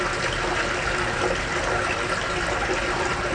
Lavoir Saint Léonard Honfleur (B2)
Lavoir Saint Léonard à Honfleur (Calvados)